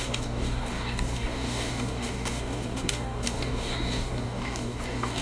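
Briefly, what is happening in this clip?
A person chewing and biting a slice of cheesy deep-dish pizza, with small mouth clicks scattered through, over a steady low hum.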